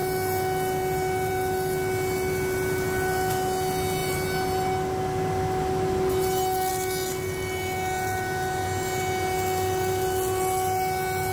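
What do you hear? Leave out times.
CNC router machining tenons on timber window rails: the spindle gives a steady high-pitched whine over a hiss of cutting and dust extraction.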